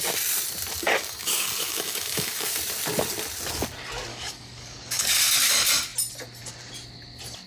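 Kitchen sounds: plates and cutlery clinking and knocking as a table is set. A steady hiss fills the first half, and a louder rushing noise lasts about a second around five seconds in.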